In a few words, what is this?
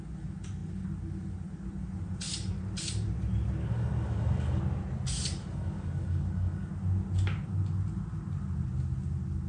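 spray can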